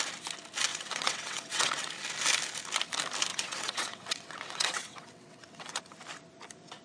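Clear plastic bag crinkling as hands press and rub it down over sand and shells inside, with the sand shifting against the plastic. The crackling is busy for about five seconds, then dies down to a quieter rustle.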